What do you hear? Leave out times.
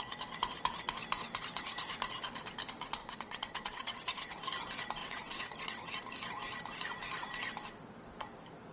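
Wire balloon whisk beating an egg-yolk mixture in a glass bowl, its wires clicking rapidly against the glass.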